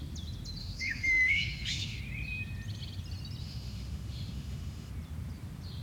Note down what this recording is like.
Beilngries, Pauliweg 1 - Garden ambience. There may be nothing exceptional about this recording. Anyway, recorded where I grew up thirty years ago, this is more or less the soundscape of my childhood. [Hi-MD-recorder Sony MZ-NH900, external microphone Beyerdynamic MCE 82]